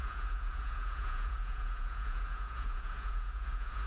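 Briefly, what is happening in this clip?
Wind rushing and buffeting over the camera on a moving Piaggio X9 scooter, with the scooter's engine running steadily underneath.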